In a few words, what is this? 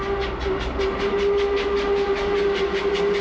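steam locomotive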